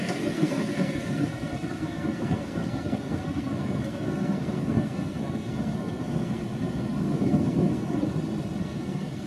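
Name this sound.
thunder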